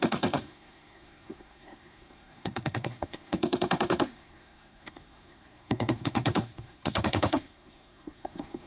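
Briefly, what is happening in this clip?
Rapid runs of hammer blows nailing split log slabs onto the roof of a log hive, in about nine quick bursts with short pauses between.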